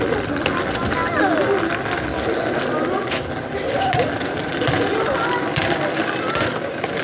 Le Bourg, Champsecret, France - Arrivée à lécole
It's school time, children pull suitcases on wheels, take balloons. The first moments in school are made of games.